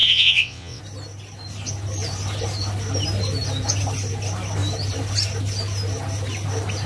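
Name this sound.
songbird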